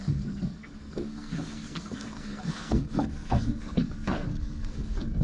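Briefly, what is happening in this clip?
Wind on the microphone and water lapping against a small boat, with scattered clicks and knocks from moving about on board.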